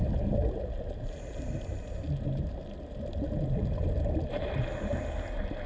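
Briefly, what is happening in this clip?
Underwater ambience picked up by a diving camera.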